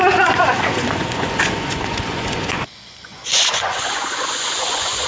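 Air being pumped through the hose into a half-full water bottle rocket, bubbling up through the water with a steady hiss as pressure builds behind the cork, just before launch. A short click comes a little past the middle.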